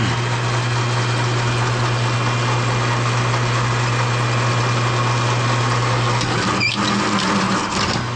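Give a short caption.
Electric copper wire-stripping machine switched on and running steadily with a strong low mains-motor hum, stripping insulation off copper wire.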